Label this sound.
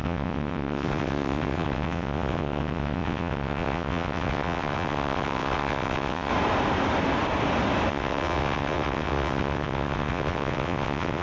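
jet engine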